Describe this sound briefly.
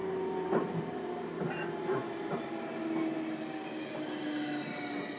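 Cabin sound of a JR Kyushu 415 series 1500 electric train motor car running on the rails.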